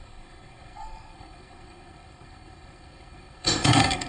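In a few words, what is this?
bow and arrow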